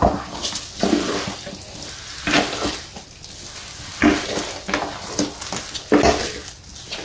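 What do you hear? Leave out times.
Bare feet squishing and treading moist chocolate cake.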